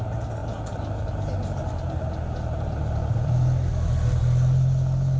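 SYM Maxsym TL maxi-scooter's parallel-twin engine running as it is ridden past close by. The note rises a little and grows louder from about three seconds in.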